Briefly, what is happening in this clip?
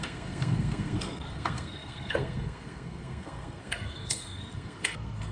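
Steel spanner and handlebar mounting nut of a 1976 Kinetic Luna moped giving irregular sharp metal clicks and clinks as the nut is worked loose and its washer taken off.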